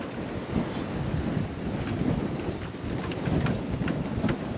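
Strong wind buffeting the microphone over the rush and splash of waves along the hull of a sailboat heeled hard in a blow, the level surging unevenly.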